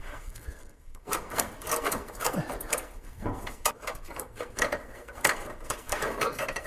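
A steel brake hard line being wiggled and fed through the underbody of a Jeep Grand Cherokee WJ by hand: a busy run of scraping and light clicking as the tubing rubs and taps against the chassis, with a short pause about half a second in.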